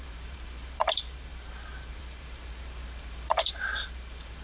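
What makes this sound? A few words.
computer mouse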